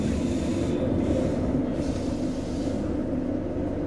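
A Roslagsbanan electric commuter train passing close alongside: a rushing, hissing rumble that dies away about three seconds in. Under it, the steady low hum of the standing X10p train's own car.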